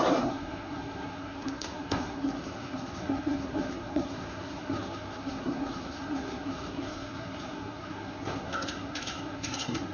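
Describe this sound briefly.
Cardboard box being handled.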